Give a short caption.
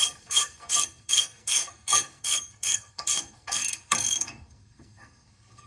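Hand ratchet wrench running the spindle nut onto a front disc-brake hub and its wheel bearings.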